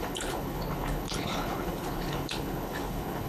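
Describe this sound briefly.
Close-miked eating.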